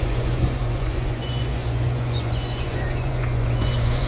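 Northern Ireland Railways Class 4000 diesel multiple unit standing with its underfloor diesel engines idling: a steady low hum. Birds chirp briefly over it, and a sudden hiss cuts in near the end and fades.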